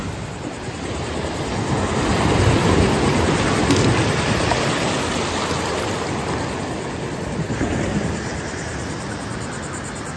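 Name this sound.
ocean waves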